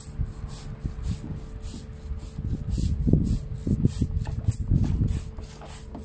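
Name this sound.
spray bottle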